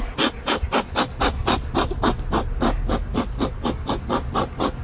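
Beekeeper's bellows smoker being pumped in quick, even puffs, about four a second, blowing smoke over the open hive frames to calm the bees.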